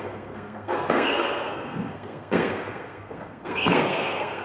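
Squash ball being struck during a rally: four sharp hits roughly a second apart, each echoing around the enclosed court.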